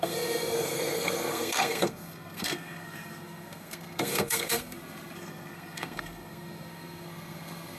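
Rimage 2000i duplicator's robotic disc-handling arm running: its motor whirs with a string of clicks and a sharp clack, and stops about two seconds in. About four seconds in comes a quick cluster of loud clacks as a blank CD drops into the drive tray and the tray closes, then a steady low hum.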